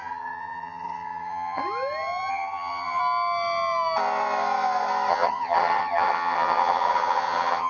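Several fire-truck sirens wailing at once, their pitches sliding up and down and crossing each other. About halfway through, fire-truck air horns join with a loud steady blare that breaks off briefly a few times.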